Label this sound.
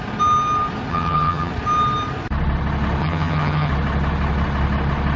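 backup alarm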